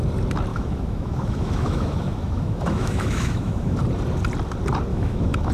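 Wind buffeting the microphone in a steady low rumble, with small waves lapping and splashing against an aluminium boat's hull now and then, mostly in the second half.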